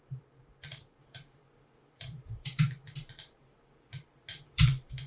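Computer mouse and keyboard clicks: a dozen or so short, irregular clicks and key taps, bunched around two and a half seconds in and again near the end, a few with a dull thump.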